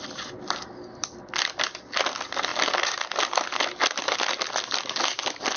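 Plastic cat-treat packet crinkling as it is handled, with a few sparse crackles at first, then a dense, louder rustle from about one and a half seconds in.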